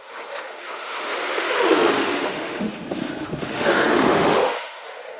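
Shallow surf washing over the sand at the water's edge, with wind on the microphone. The rush of water swells up twice, the second time ending abruptly.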